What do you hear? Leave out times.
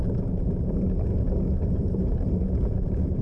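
Steady wind buffeting on the microphone over the rumble of a cyclocross bike riding off-road, with a constant low hum.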